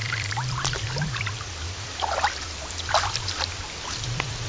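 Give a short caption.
Pond water sloshing and trickling as greens in a woven tray are dipped and rinsed, with scattered small splashes and drips.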